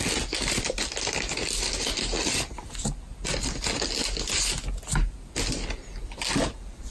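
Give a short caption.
Baseball cards being slid into thin plastic card sleeves and holders: irregular rustling, crinkling and scraping of the plastic, with small clicks and taps.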